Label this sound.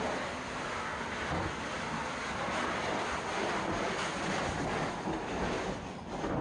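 rushing noise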